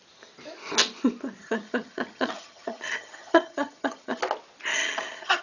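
A toddler babbling in a quick run of short syllables after about a second of quiet, with a breathy hiss about five seconds in.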